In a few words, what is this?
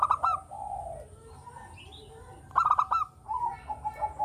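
zebra dove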